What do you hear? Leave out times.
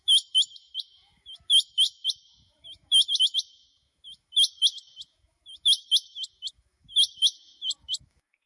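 Rain quail calling.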